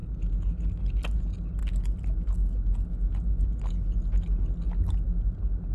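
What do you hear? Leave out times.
Close-miked chewing and wet mouth clicks of someone eating rice and beef adobo in coconut sauce by hand, with frequent short smacks. A steady low hum runs underneath.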